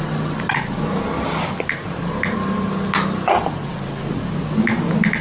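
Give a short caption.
Budgerigar making short, soft chirps and clicks at scattered moments.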